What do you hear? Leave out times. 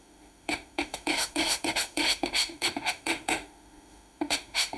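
Spoon scraping and clicking against a glass bowl in quick strokes as flour is stirred into a thick honey-cake batter.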